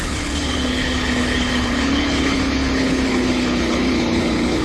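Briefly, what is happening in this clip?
Zongshen RX1 motorcycle engine running at cruising speed, heard from on board with wind and road rumble.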